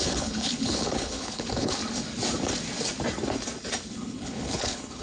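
Footsteps of snowshoes and boots crunching through snow at a walk, irregular steps a few a second.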